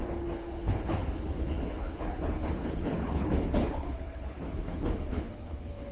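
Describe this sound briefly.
Nose Electric Railway 5100-series resistor-controlled electric train running, heard aboard: a heavy rumble with wheels clicking over rail joints, and a motor whine that falls steadily in pitch as the train slows.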